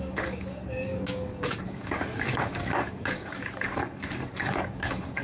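A fork clicking and scraping against a plastic bowl while mashing avocado with crackers: irregular taps, a few a second, getting denser and louder about one and a half seconds in.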